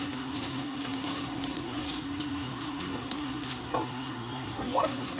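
A steady low hum, with faint voices briefly near the start and again near the end.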